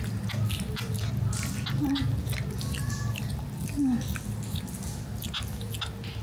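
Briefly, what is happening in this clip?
Small animal chewing food, with a scatter of small wet mouth clicks.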